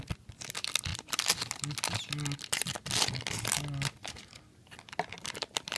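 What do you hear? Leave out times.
Foil Yu-Gi-Oh booster pack wrapper being torn open by hand.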